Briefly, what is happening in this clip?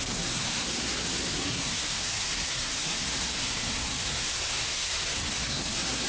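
Small brushless motors and propellers of an iFlight TurboBee 120RS micro FPV quad whining, rising and falling in pitch several times as the throttle changes, under a loud steady hiss.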